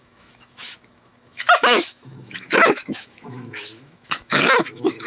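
A dog play-barking and growling in three short, loud bursts during rough play.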